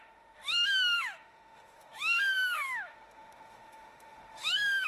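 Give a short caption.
Newborn Norwegian Forest Cat kitten mewing over and over.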